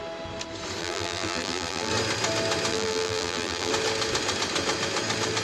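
Usha Allure electric sewing machine starting with a click about half a second in, then running steadily at speed with rapid, even needle strokes as it stitches a decorative stitch over lace ribbon through a braiding foot.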